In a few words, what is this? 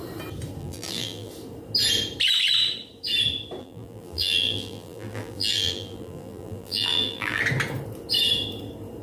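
sieve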